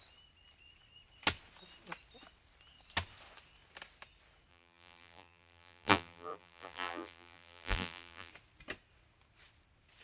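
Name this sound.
chopping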